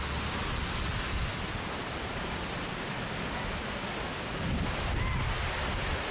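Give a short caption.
Waterfall plunging down a rock face: a steady rush of falling water.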